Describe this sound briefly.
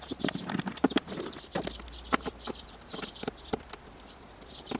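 Scattered clicks, taps and scrapes of hand work on a wall-mounted EV charger: a screwdriver undoing its terminal and casing screws while the plastic casing and wires are handled.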